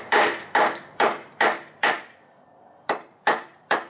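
A stick of wood used as a baton knocking on the hammer poll of a CRKT Woods Chogan tomahawk's carbon-steel head, driving it like a wedge into a length of wood. About nine sharp knocks at roughly two a second, with a pause of about a second partway through and lighter knocks after it.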